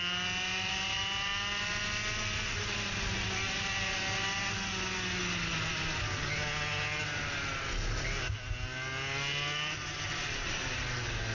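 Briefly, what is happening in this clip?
Racing kart engine heard from on board at full racing pace, its pitch climbing as it accelerates along the straights and dropping as it slows for the corners, again and again, with a steady hiss of wind over it. A few sharp knocks come late on.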